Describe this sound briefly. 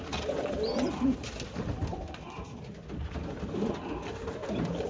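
Domestic pigeons cooing, low and wavering.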